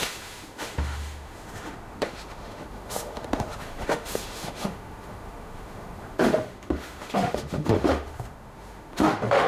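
Packaging being handled: a rigid cardboard box knocked and scraped as its lid is lifted off, with papers rustling, the busiest stretch in the second half. Plastic bubble wrap crinkles at the start.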